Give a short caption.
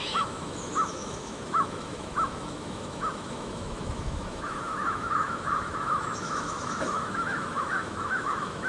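Wild birds calling.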